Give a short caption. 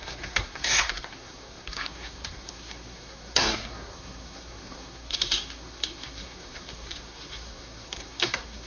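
Scattered light clicks and taps of small metal valve-body parts and bolts being handled and fitted by hand, with a few sharper clinks, over a steady low hum.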